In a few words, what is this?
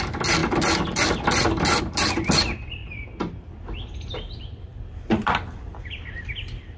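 ratchet wrench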